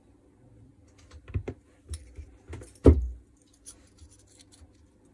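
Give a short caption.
Metal parts of a Makita 4329 jigsaw being handled on a workbench.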